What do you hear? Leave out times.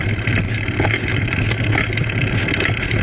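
Road bike rolling up a rough dirt road, heard through a camera mounted on the bike: a steady low hum with constant rattling and ticking from the tyres and the mount.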